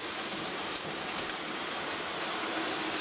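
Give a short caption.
N gauge model Class 25 diesel locomotive and parcels train running on the layout's track: a steady hissing whir from the model's motor and wheels.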